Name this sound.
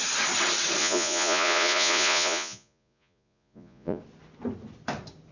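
hiss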